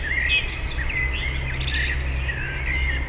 04:30 Brno, Lužánky
(remote microphone: AOM5024/ IQAudio/ RasPi2)